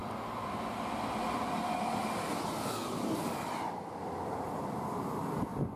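A Class 158 diesel multiple unit passing through the platform at speed. Engine and wheel noise build to a peak about one and a half seconds in and then fade as it goes by, with a short thump near the end.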